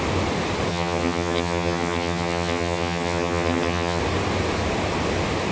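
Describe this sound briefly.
Heavy rain pouring down steadily, a dense unbroken hiss.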